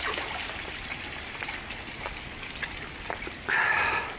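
Steady hiss of rain falling on a garden and pond, with a few light ticks and a brief louder rustle near the end.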